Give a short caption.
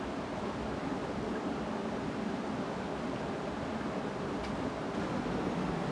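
River water rushing steadily over rocks and small rapids, an even, unbroken rush. The river is running high after a day of rain.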